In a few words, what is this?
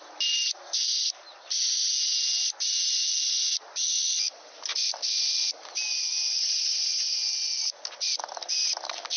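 spray can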